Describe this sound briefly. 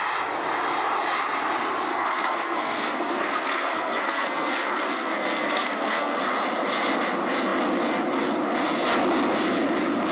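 Jet aircraft flying an aerobatic display.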